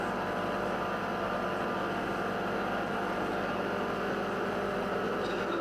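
Steady electrical hum with a faint hiss: the room tone of a hall's sound system, with a faint short sound near the end.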